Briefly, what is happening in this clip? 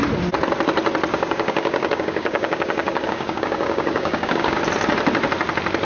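Rapid automatic gunfire from several armoured vehicles' mounted machine guns on a live-fire range.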